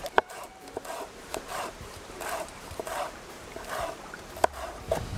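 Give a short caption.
Garlic being prepared by hand on a wooden chopping board.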